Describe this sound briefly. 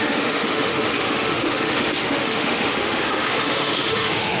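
Engine-driven brick-crushing machine running steadily, breaking bricks into chips, with a few sharp knocks now and then.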